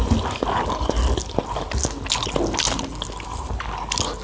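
Two people chewing and eating with their hands: mouth sounds of chewing with scattered short clicks.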